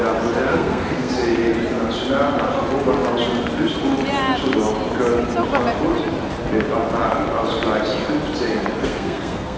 Recorded on a bench next to the escelator
7 May 2012, ~14:00